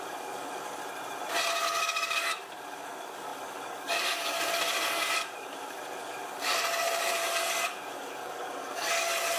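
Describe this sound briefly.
Bridgewood 9-inch bench band saw switched on and running with a steady hum.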